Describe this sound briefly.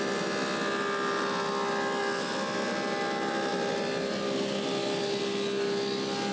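Woodmaster 725 planer's helical cutterhead planing a walnut slab: a steady whine of several tones over the machine's running noise while the board feeds through.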